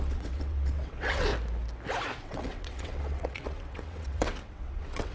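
A zipper pulled in several short rasps, with light clicks and rustling between them.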